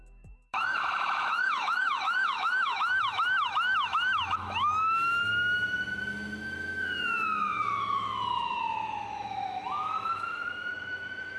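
Falck paramedic ambulance siren going past: a fast yelp of about three sweeps a second, switching about three and a half seconds in to a slow wail that rises, falls and rises again, then cuts off near the end.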